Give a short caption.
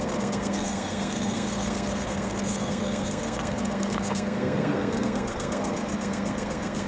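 Laser cutting a thin metal strip: a rapid, high-pitched crackle from the laser pulses striking the metal, over a steady low machine hum.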